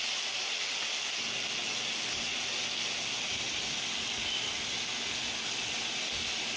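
Chicken pieces and mushrooms sizzling in olive oil and melted butter in a frying pan: a steady hiss.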